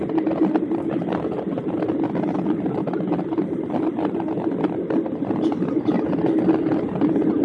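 Steady cabin noise of a Boeing 737-800 airliner in flight: the CFM56 turbofan engines and the airflow past the fuselage make an even, unbroken din with a low hum.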